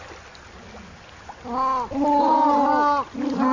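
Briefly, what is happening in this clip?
King penguins calling.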